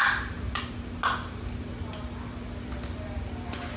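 Bubble wrap around a computer being handled: a few sharp crackles, the loudest just after the start and two more within the first second and a half, then only faint ticks.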